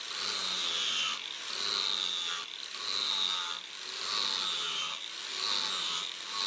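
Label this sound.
angle grinder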